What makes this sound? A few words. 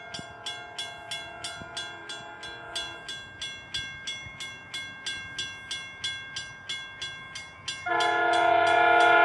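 train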